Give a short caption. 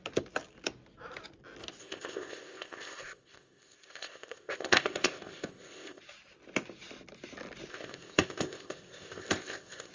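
Perforated cardboard doors of a gift box being torn open by hand: tearing and rustling card with sharp snaps, in several bursts separated by short pauses.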